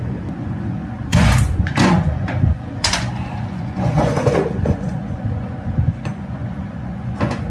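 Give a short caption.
Hand tools and small engine parts being handled on a workbench.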